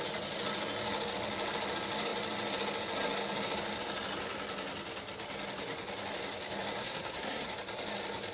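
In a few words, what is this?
sewing machine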